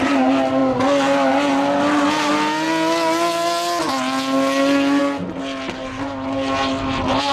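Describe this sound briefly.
Renault Megane Trophy's naturally aspirated Nissan VQ35 3.5-litre V6 race engine at full throttle on a hill-climb. The revs climb and drop sharply at each quick upshift, with several lifts off the throttle and downshifts for corners.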